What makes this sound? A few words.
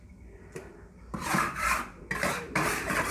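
scrub brush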